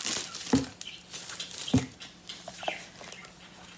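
Plastic wrapper crinkling and tearing as it is pulled off a hardcover journal, in scattered crackles with a few sharper snaps near the start and about two seconds in.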